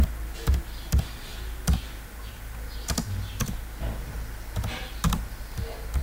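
Computer keyboard keys being typed, a dozen or so faint, separate keystrokes at an unhurried, uneven pace.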